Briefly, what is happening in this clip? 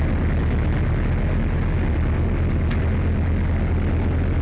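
A fishing boat's engine running steadily: a loud, unchanging low drone.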